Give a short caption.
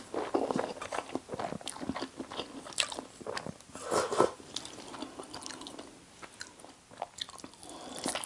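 Close-miked eating sounds of spicy stir-fried fire noodles.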